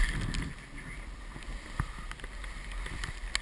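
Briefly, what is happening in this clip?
Snowboard sliding and carving through snow: a continuous hiss and scrape of the board.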